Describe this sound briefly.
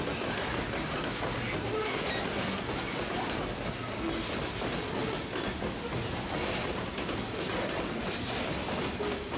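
Freight train of covered hopper cars rolling past at steady speed, its steel wheels clicking and clattering over the rail joints over a continuous rumble.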